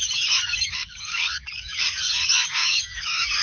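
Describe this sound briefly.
A flock of rainbow lorikeets chattering and screeching all at once, a dense high-pitched din, with two brief gaps.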